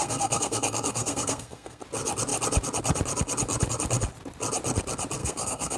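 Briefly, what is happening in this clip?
Hand hacksaw cutting into a block of wood with rapid back-and-forth strokes, the blade rasping through the grain. The sawing comes in several runs with brief pauses.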